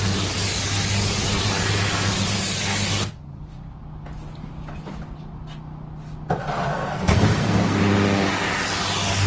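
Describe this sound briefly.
Engine-driven pressure washer running, its motor droning steadily under the hiss of the lance's jet hitting block paving.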